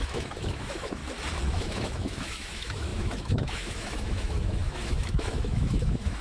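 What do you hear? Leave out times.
Steady wind buffeting the microphone over the wash of sea water around a small open boat.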